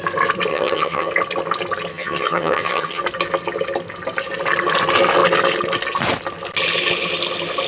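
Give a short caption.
Wet, watery cooking sounds from an opened pressure cooker of mutton korma as the curry is handled and stirred with a wooden spoon.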